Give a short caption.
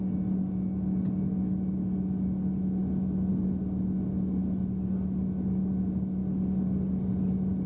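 The Airbus A330-900's Rolls-Royce Trent 7000 turbofan engines at climb power, heard from inside the cabin: a loud, steady drone with a strong low hum and fainter high whines over rushing air.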